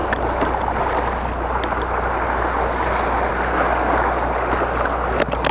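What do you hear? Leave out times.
Sea waves washing against shoreline rocks: a steady rushing wash.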